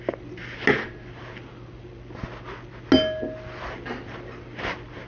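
Metal chopsticks clinking against a ceramic bowl while lifting noodles: a sharp tap about half a second in and a second one about two and a half seconds in that rings briefly.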